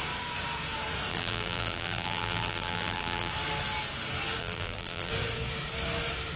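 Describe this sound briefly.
Handheld electric angle grinder running at speed with a high whine, cleaning hardened old gasket off the underside of an engine block.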